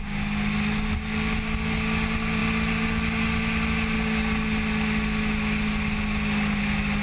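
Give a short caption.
Kawasaki Ninja sport bike engine running on the road.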